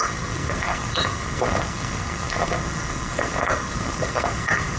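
Water being gulped from a plastic water bottle: a few faint swallows roughly a second apart, over near silence.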